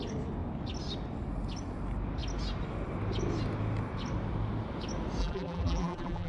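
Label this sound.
birds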